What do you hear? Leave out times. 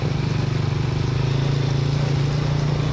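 Small Honda motorcycle engine running steadily under way on a dirt track, its note shifting slightly with the throttle, over a constant rushing noise.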